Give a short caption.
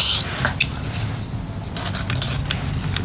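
Small toy monster trucks clacking as they are picked up and set down on a carpet. There are a few sharp clicks.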